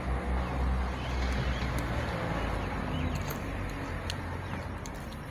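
Outdoor street noise: a steady low rumble of motor traffic under a noisy hiss, with a few faint bird chirps in the middle.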